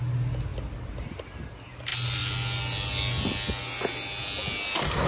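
A small electric motor buzzing steadily for about three seconds, starting with a click and stopping with another click, followed by a low thump.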